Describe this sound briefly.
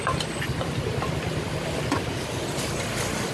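Steady street traffic noise, with a few sharp, spaced-out knocks and clinks of utensils against a clay mortar and dishes, some with a brief ring.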